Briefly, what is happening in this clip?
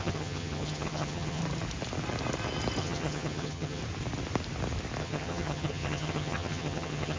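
Steady rain falling on wet paving and foliage: an even hiss with a dense patter of drops.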